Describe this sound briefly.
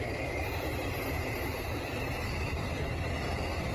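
Intermodal freight cars carrying containers and trailers rolling past on the rails.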